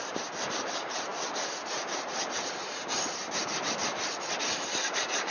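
Sandpaper rubbed by hand along the edge of a rawhide-backed wooden bow, dressing the rawhide edge flush: a rasping hiss in quick back-and-forth strokes, several a second, that stops abruptly near the end.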